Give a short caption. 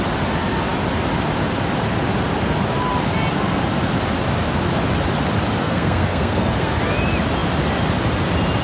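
Floodwater pouring through a dam's seven open spillway gates and crashing into the pool below: a loud, steady rush that does not change.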